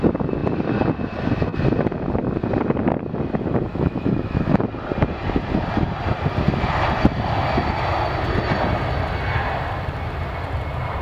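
US Airways Airbus A319 jet engines at takeoff power during the takeoff roll: a steady roar with a thin high whine, swelling in the second half as the aircraft passes.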